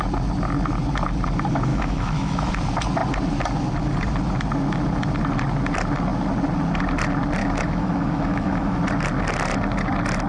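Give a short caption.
A steady engine-like running sound, loud and even throughout.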